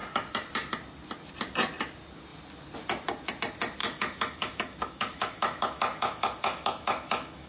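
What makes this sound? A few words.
knife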